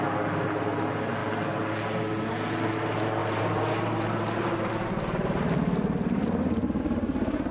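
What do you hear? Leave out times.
Eurocopter AS532UL Cougar helicopter flying a low display pass.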